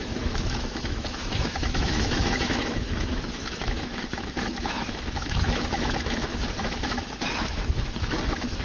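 Mountain bike riding down a rough downhill trail: a steady rush of wind on the microphone, with the rattle and frequent knocks of the bike's tyres and frame over the ground.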